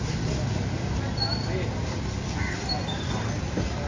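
Busy street background of steady vehicle rumble and people talking, with a heavy cleaver slicing and chopping through fish on a wooden chopping block and a few faint knocks.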